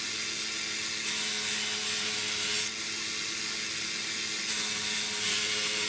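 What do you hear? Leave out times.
Pedestal grinder with an abrasive disc spinning steadily with a constant motor hum, while the teeth of a large metal gear are ground against it in repeated short passes, each a brief harsher burst of grinding.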